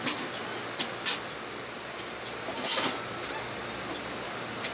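Paper and cardboard being handled: light taps and clicks as a cut piece of construction paper is pressed onto a cardboard puppet, with one sharper tap about a second in and a brief paper rustle about two and a half seconds in, over a steady low hum.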